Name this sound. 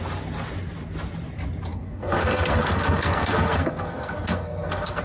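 sewing machine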